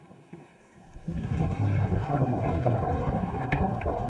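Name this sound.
scuba regulator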